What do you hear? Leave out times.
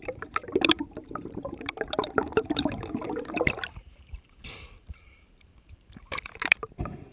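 Muffled underwater sounds from a speared tilapia being handled: scattered knocks and clicks of the spear shaft and gear.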